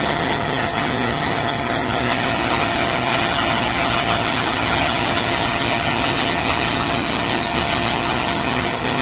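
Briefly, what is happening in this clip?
Fiat 480 tractor's diesel engine running steadily while driving a thresher, the drum and blower fan adding a continuous whirring drone as crop is threshed.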